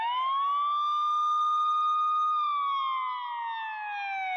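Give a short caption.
A siren wailing.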